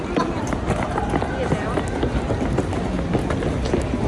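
Footsteps of a few people walking on stone paving, with faint voices in the background and one sharp click about half a second in, the loudest sound.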